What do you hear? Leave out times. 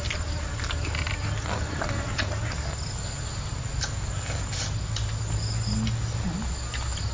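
Insects droning in one steady high-pitched note, with scattered light clicks and knocks.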